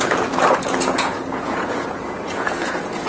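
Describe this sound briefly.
Outdoor airsoft field sound: a player's footsteps and gear rustling on dusty ground, with scattered sharp clicks and snaps throughout.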